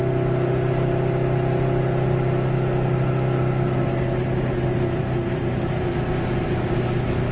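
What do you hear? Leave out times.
Car engine and road noise heard from inside the cabin while cruising at a steady speed: a constant drone at one unchanging pitch.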